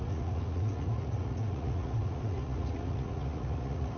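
Steady low hum of kitchen room tone, with faint, scattered soft clicks of chewing bread.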